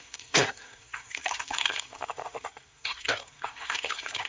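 Liquid splashing and dribbling in short, irregular spatters, with two louder sudden splashes about half a second and three seconds in.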